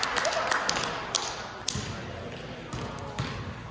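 Basketball bouncing on a gym floor during a game, with a few sharp knocks and squeaks from play, over the background voices of spectators in a large gym with a high ceiling.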